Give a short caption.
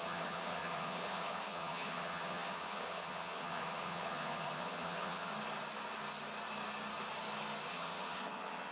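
Portable band sawmill running under load, its gas engine droning steadily while the band blade cuts lengthwise through a large log with a loud, steady hiss.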